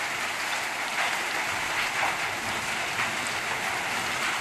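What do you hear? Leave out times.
Heavy rain pouring down and pattering on hard ground and surfaces, a steady dense hiss with many scattered sharp taps from individual drops.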